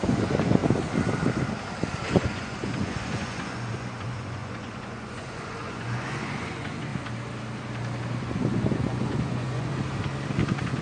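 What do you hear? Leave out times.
Open-top sightseeing bus engine running steadily as it drives.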